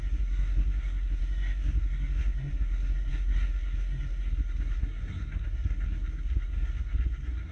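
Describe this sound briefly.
Banger racing car's engine idling with a deep, uneven rumble while the car stands still, heard from inside the cabin.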